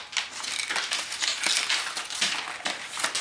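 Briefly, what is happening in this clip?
Paper rustling and crinkling as a manila envelope is opened and the letter inside is drawn out, with irregular sharp crackles.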